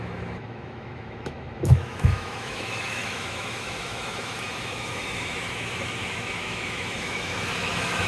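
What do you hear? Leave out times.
Steady whir of a Voron 3D printer's fans.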